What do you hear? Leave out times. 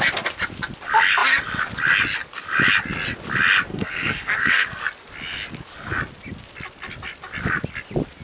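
Domestic ducks and geese calling.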